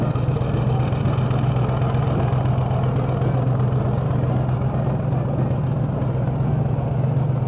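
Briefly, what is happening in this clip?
Tracked tank's diesel engine running with a loud, steady low hum as the tank moves slowly past close by.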